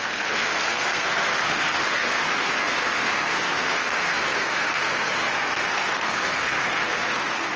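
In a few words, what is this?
applause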